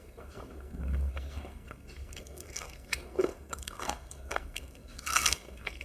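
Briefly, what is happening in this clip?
A person chewing food close to the microphone, with irregular crunches and wet mouth clicks, a few of them louder.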